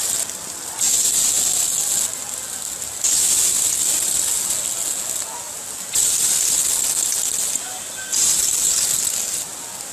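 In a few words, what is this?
frying oil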